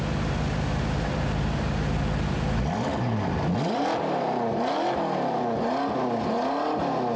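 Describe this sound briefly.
Twin-turbo V8 of a PP Performance-tuned BMW M5 F10 with an Akrapovic exhaust, running loud and steady.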